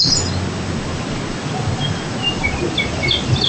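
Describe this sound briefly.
Songbirds chirping faintly in three short runs of high notes.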